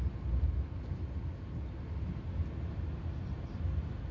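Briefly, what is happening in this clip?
Passenger train running along the track, heard from inside the carriage: a steady low rumble of wheels and running gear.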